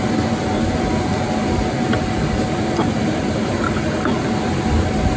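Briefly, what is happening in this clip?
Steady background room noise of a small eatery: a constant hiss with a faint steady hum, broken by a few light clicks of chopsticks and tableware.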